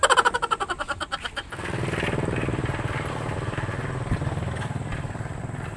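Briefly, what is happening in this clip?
A motorcycle engine running steadily.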